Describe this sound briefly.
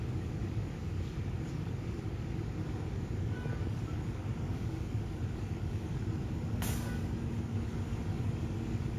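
Fire engine's diesel engine running steadily, a low rumble with a constant hum.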